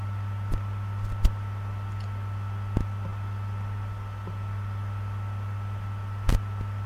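Steady low electrical hum with faint steady higher tones, broken by a few short clicks or knocks, the loudest about 1.2 and 6.3 seconds in.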